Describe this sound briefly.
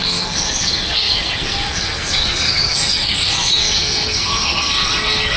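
Many wild birds calling over one another: repeated short falling chirps and whistles.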